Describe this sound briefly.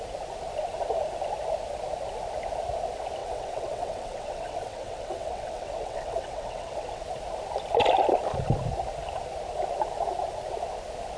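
Steady, muffled rush of river current heard from underwater over a stony bed.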